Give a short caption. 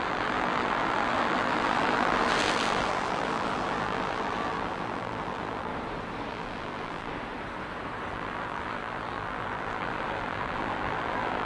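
City road traffic.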